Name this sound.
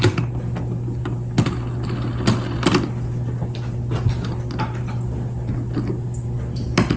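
fidget spinner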